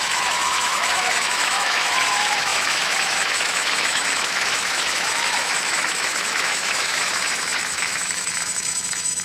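Audience applauding, thinning out near the end.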